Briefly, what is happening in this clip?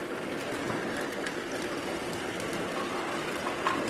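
Old tinplate toy trains and toy vehicles running on their tin tracks: a steady whirring rattle.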